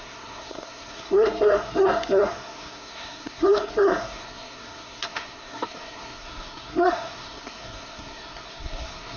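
Short barking calls from an animal: four quick barks, a pause, two more, then a single bark later on, with a sharp click between them.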